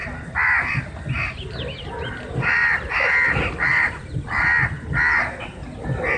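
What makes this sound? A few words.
crow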